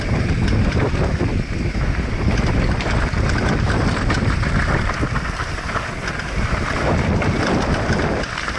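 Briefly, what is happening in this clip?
Wind buffeting a camera microphone carried on a mountain bike riding down a trail: a continuous loud rushing roar that dips briefly a few times.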